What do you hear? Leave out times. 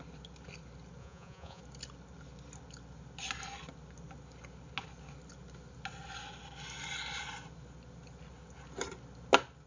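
Close-up eating sounds: chewing.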